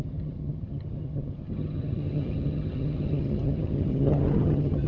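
Wind noise on the microphone of a paraglider in flight: a steady, low rush of air that grows louder about four seconds in.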